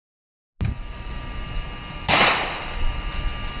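Outdoor background with wind rumble on the microphone and a faint steady whine, starting just under a second in. About two seconds in comes a single sharp crack with a short ringing tail.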